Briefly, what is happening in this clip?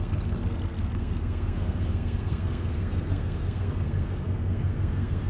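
A motor running with a steady low hum, even and unchanging throughout.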